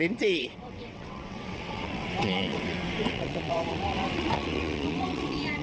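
Road traffic passing close by: vehicle engine and tyre noise swelling from about a second in and then holding steady.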